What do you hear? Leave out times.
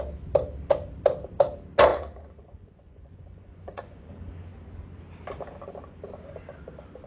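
Knife chopping fruit on a wooden cutting board.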